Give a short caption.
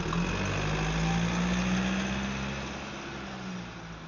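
A vehicle engine running and revving up.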